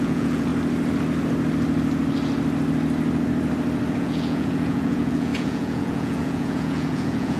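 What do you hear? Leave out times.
Small speedboat's engine running at speed, a steady hum that fades a little as it goes.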